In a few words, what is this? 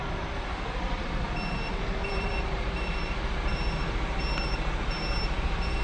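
reversing alarm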